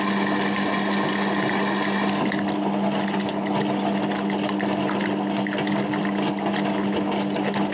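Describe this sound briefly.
Indesit IWC6165 washing machine in its first rinse: the drum motor turns the load with a steady hum while water swishes in the drum.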